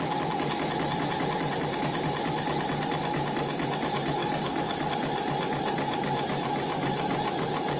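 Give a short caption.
Single-cylinder model steam engine running on steam at a steady speed, with a rapid, even mechanical beat.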